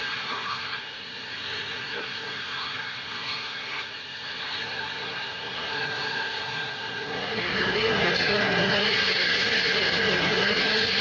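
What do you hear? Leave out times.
Sawmill band saw running: a steady mechanical drone with a fixed whine.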